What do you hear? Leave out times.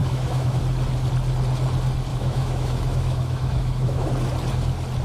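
Pusher tug's diesel engines running steadily as it pushes a barge, a constant low drone, with wind and water noise over it.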